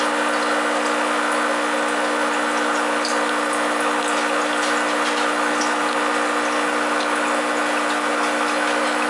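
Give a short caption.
Aquarium equipment humming steadily, with the constant bubbling and trickle of water from the tank's air line and bubble disc, and faint scattered ticks of bursting bubbles.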